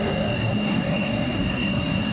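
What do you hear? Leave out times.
Small motor of a 1960s Scalecraft toy boat running steadily, a constant high whine over a rough hum.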